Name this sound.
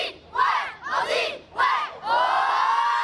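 children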